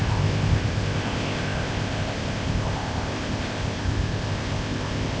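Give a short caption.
Steady city background noise: a constant rumble and hiss, with a low hum that swells and fades.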